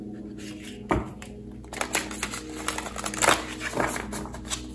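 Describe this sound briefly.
Oracle cards being shuffled and handled: an irregular run of soft riffles, slides and taps over a faint steady hum.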